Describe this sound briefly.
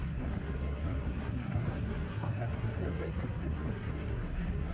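Engine of an odong-odong, a small open-sided passenger vehicle, running steadily under passengers' voices.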